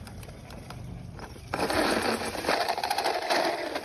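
Cordless drill boring a hole through vinyl siding into the house wall. The motor runs lightly at first, then about a second and a half in the bit bites and a loud, rough cutting noise goes on until the drill stops suddenly at the end.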